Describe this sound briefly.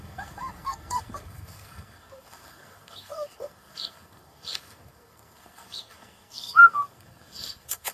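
Bernese Mountain Dog puppies whimpering in short, high cries.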